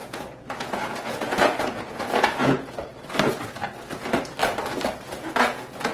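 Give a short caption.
Inflated 5-inch latex balloons squeaking and rubbing against each other as they are twisted and wrapped by hand, in an irregular run of short squeaks.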